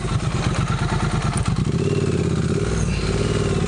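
Triumph Street Twin's 900 cc parallel-twin engine running at low revs while the bike is ridden slowly over grass and a dirt path, its firing pulses steady throughout.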